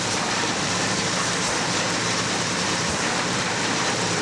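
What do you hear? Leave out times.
Multipurpose chopper-shredder running and grinding up branches and leafy stalks, driven by a small red single-cylinder stationary diesel engine: a steady, loud mix of engine hum and chopping noise.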